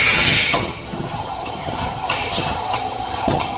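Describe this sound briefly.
ALISKID hand-cranked plastic meat grinder being turned with meat in the auger, making a rasping, grinding noise.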